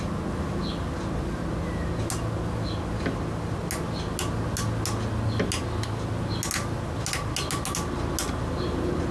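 Scattered sharp metallic clicks from a micrometer being turned and closed onto a machined pulley. One comes early and about a dozen irregular ones follow from about three and a half seconds in, over a faint steady low hum.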